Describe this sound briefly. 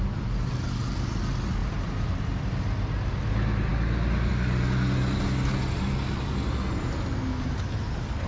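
Street traffic.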